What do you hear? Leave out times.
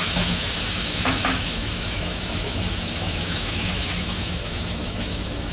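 Salmon fillets sizzling as they pan-fry in oil, the sizzle swelling and easing.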